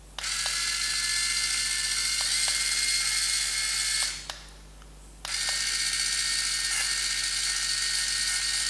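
Caresmith Bloom electric callus remover running with its roller spinning freely in the air: a steady high whine. It is switched on about half a second in, off a little before halfway, and back on about a second later, with faint button clicks at the switches. The pitch steps up slightly partway through each run.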